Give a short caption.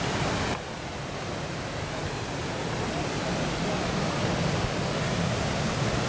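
Abrams Falls and its creek: a loud, steady rush of falling water.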